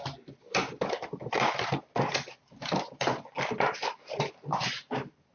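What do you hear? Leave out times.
A sealed box of hockey card packs being opened by hand: wrapping crinkling and tearing, and the card packs' wrappers crinkling as they are handled and ripped open.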